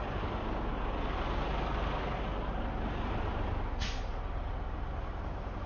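Semi truck's diesel engine idling, with a short sharp burst of air hiss from its air system about three and a half seconds in.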